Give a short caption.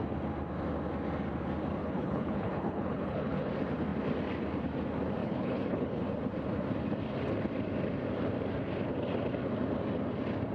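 Freight train passing: a steady drone of diesel locomotive engines over the continuous rumble of double-stack container cars on the rails.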